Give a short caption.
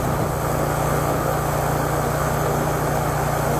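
A 13-horsepower high-pressure washer running steadily at full pressure: a constant engine drone under the hiss of water blasting from a double-barrel spray gun against a plywood board.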